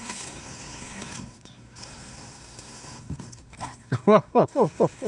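Garden hose jet spraying water with a steady hiss that stops about three and a half seconds in. Then a young Bouvier des Flandres gives a rapid string of short, high, falling yips, about five a second.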